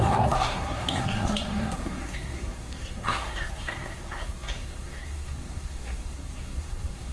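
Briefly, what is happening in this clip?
Fiberglass bathtub draining: water gurgling steadily down the drain.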